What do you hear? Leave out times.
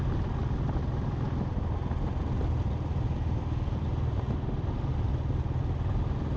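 Royal Enfield Classic's single-cylinder engine running at a steady cruising speed, its exhaust note held even with no revving, over a steady rush of wind.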